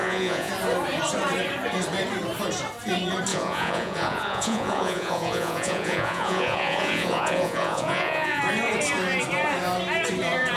Flatbush - Ditmas Park, Brooklyn, NY, USA - Election Night in a Bar in Brooklyn.
Election Night in a Bar in Brooklyn.
USA presidential election of 2016, held on Tuesday, November 8, 2016.
Zoom H4n